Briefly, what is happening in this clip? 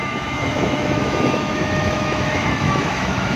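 Tracked excavator's diesel engine running steadily while its boom and arm are worked, a rough rumble with faint steady high tones over it.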